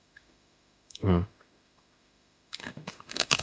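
A man's short closed-mouth "mm", then a run of quick, crisp crunching clicks near the end: chewing on crunchy food.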